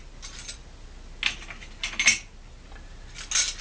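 Light metallic clinks, about half a dozen spread unevenly, as metal bus bars and terminal hardware are handled and set onto the battery cell terminals.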